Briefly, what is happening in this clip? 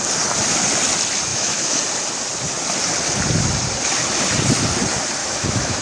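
Small ocean waves breaking and washing up a sandy shore.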